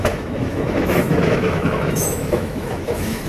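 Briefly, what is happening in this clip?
Indian Railways passenger coach running on the track, with the steady rumble of wheels on rail and irregular sharp clacks as the wheels cross rail joints and points.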